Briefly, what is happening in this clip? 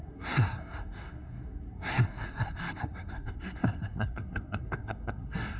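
A man's breathy gasps.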